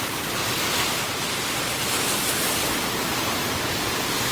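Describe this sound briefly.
Sea surf breaking and washing over a rocky shoreline.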